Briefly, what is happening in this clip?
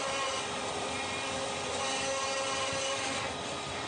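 Pressure washer running, its motor and pump giving a steady hum under the hiss of the spray on the metal cage.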